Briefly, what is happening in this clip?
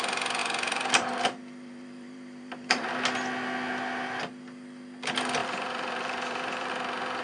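Super 8 film print playing over blank leader.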